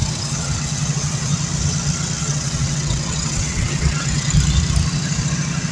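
A distant engine running with a steady low rumble.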